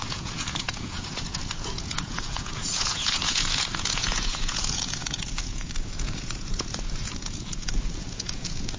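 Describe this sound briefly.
Wood campfire crackling and popping under a grill.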